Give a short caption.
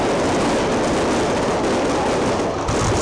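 Fireworks barrage, heard as one continuous loud wash of noise with no single bangs standing out.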